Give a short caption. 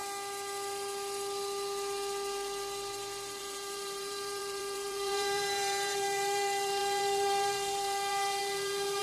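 CNC router spindle whining steadily at high speed while a V-bit carves a wooden door panel, with a hiss of cutting over the whine.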